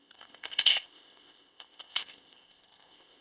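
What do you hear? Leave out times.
Steel chain clinking and rattling as it is unhooked from an uprooted stump and pulled free: a handful of short rattles.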